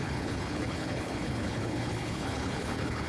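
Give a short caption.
Busy street traffic: a steady rumble of engines and tyres.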